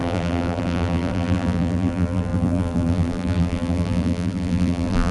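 A motor drones steadily beneath the noise of heavy surf breaking and churning, with a brief louder surge about five seconds in.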